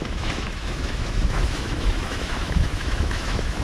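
Wind buffeting the microphone of a camera carried by a skier moving fast downhill, a gusty low rumble, with the steady hiss and scrape of skis running on hard-packed groomed snow.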